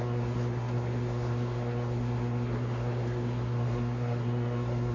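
A steady electric hum over a constant hiss, with engine oil streaming from the oil pan's drain into a plastic bucket hung beneath the car.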